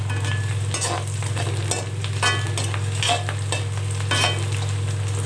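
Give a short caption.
Shallots and onion frying in sesame oil in a metal kadai, sizzling softly while being stirred. A slotted metal spatula scrapes and clicks against the pan at irregular moments over a steady low hum.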